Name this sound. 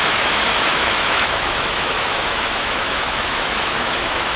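rain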